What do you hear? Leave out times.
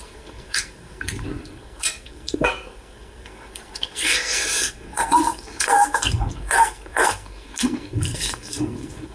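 A person chewing a mouthful of curry rice, with many wet mouth clicks and smacks. A metal spoon scrapes and taps in a stainless steel bowl.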